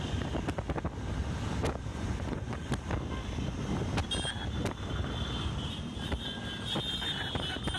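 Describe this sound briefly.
Many motor scooter engines running as a long column of scooters rides past, a steady mass of engine and tyre noise, with wind buffeting the microphone.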